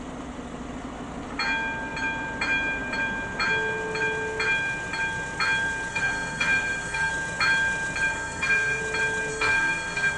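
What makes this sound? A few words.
crossing bell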